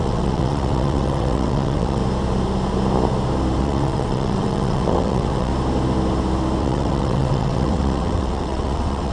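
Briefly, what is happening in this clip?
Cessna 172's piston engine and propeller droning steadily in cruise flight, under a wide rush of airflow noise.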